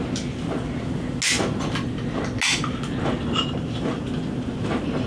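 Ring-pull can of sparkling coconut water being opened: two short, sharp cracks of escaping gas about a second apart as the tab is lifted and pushed down.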